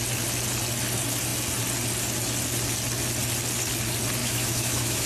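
Whole mojarra fish frying in plenty of hot oil in a pan, a steady even sizzle, over a constant low hum.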